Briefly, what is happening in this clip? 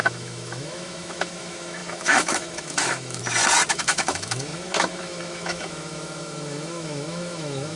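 Handling noises of a red sheet-metal cover being fitted onto a plywood box: scattered clicks, taps and light scrapes of metal against wood, coming in short clusters, over a faint low steady hum.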